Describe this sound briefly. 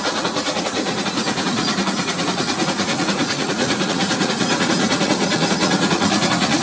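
Toy train running along plastic track.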